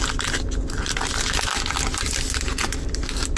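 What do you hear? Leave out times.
A foil trading-card pack being torn open and its wrapper crinkled.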